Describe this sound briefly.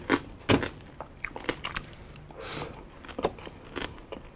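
Close-miked chewing of crispy roasted-pig (lechon) skin: a run of small crackly crunches.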